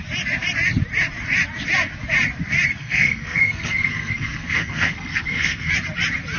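A large flock of domestic ducks quacking, many calls overlapping in a continuous chorus of several calls a second, over a steady low rumble.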